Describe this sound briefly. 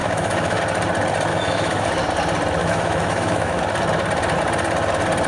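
AC servo motor on a lab speed-torque trainer running with a steady mechanical hum while its control voltage is turned up, taking it from about 900 to 1000 rpm.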